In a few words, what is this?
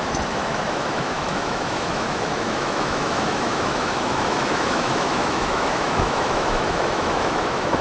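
stream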